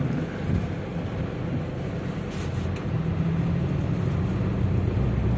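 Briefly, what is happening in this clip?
Toyota Hiace van's engine running as the van moves off, heard from inside the cab.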